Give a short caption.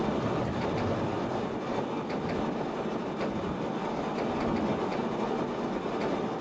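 Sonified seismic data: seven years of earthquake recordings from around Japan sped up into audible sound, a dense steady rumble full of crackles and pops.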